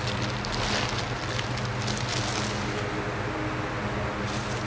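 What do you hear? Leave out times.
A steady low machine hum.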